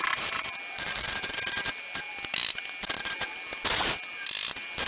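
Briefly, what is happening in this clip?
Welder stitch- and tack-welding thin car-body sheet steel, turned down low: repeated short crackling bursts of arc that start and stop sharply, with brief pauses between.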